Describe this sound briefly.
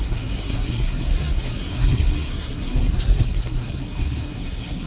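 Cabin noise inside a moving Irizar i6S Efficient coach: a steady low rumble of engine and tyres.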